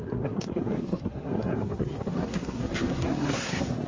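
Wind buffeting the microphone in a steady low rumble, with light handling knocks and a brief hissy rush near the end as a jute sack of peanuts is tipped over onto a plastic tarp.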